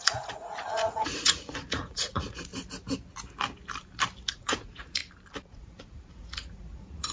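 Close-up chewing of a crisp mouthful of rice and vegetables: irregular crunches, several a second, thinning out in the last couple of seconds.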